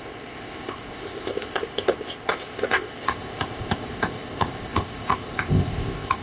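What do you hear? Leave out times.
A hand-held stone muller (Nepali lohoro) knocking on a flat grinding stone (silauto) as greens are crushed.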